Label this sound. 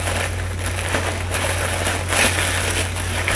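tissue paper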